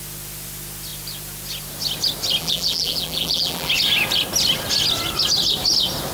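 Birds chirping and twittering in quick, high, irregular calls, fading in about one and a half seconds in over a faint steady hum.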